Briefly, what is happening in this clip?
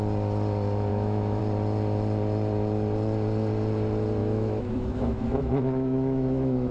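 Kawasaki Ninja ZX-10R inline-four engine running at low, steady revs. Its pitch shifts a few times as the throttle changes.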